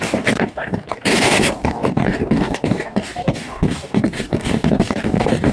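A cordless battery-powered pruning saw's motor whine glides down and stops at the very start. Then come scattered clicks, knocks and rustling from the cut branches and leaves being handled, with a short burst of rustling noise about one and a half seconds in.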